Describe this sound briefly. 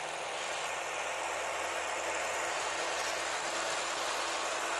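Ursus C-360 tractor's three-cylinder diesel engine running steadily as the tractor drives along the road, growing louder as it approaches.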